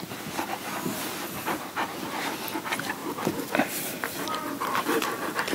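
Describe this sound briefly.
A 19-week-old German Shepherd puppy panting as it plays tug with a fabric tug toy. Many short rustles and knocks come from the struggle.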